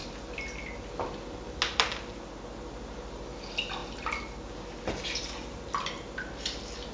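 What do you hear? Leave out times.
Limes being squeezed by hand over a glass measuring jug, the juice dripping into it, with scattered small clicks and ticks.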